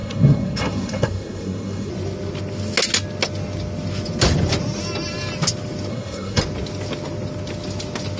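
Steady hum inside a TGV Réseau passenger carriage, broken by a few sharp clicks and knocks. The loudest is a quick double click about three seconds in.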